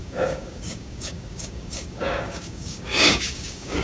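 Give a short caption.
A man's breathing as he recovers between push-up sets.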